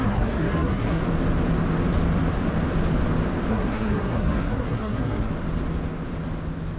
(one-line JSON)
{"title": "Montreal: Place St-Henri Station (inside train) - Place St-Henri Station (inside train)", "date": "2009-03-19 19:52:00", "description": "equipment used: Olympus LS-10 & OKM Binaurals\nInside a metro car on the orange line heading east, the train was shut off for almost 10 minutes. It was shockingly quiet with the engine and fans off... Listen for when it starts back up.", "latitude": "45.48", "longitude": "-73.59", "altitude": "22", "timezone": "America/Montreal"}